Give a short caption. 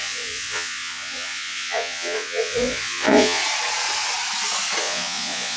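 Kitchen tap running into the sink as a rag is rinsed under it.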